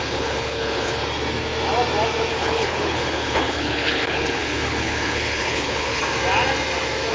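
Truck engine running steadily to drive its mounted hydraulic crane while the boom lifts and swings a clamped stack of concrete blocks.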